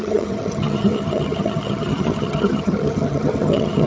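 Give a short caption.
Underwater sound.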